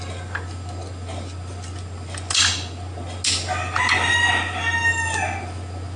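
Two sharp clicks about a second apart, then a rooster crows once, a call of about a second and a half that drops in pitch at the end.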